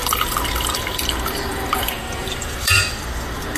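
Liquid dripping from boiled bladderwrack draining in a mesh strainer, small scattered drips falling into the pot of cooking water, with one sharp knock about two and a half seconds in.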